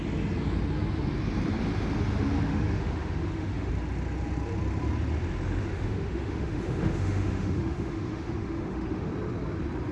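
Road traffic on a city street: a steady mix of engine and tyre noise from passing vehicles.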